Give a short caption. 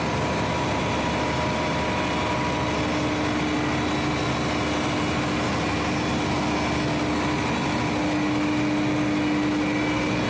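Large generator engine running steadily at constant speed: a loud, even mechanical din with a steady hum.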